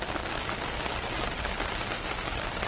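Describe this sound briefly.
Steady rain falling.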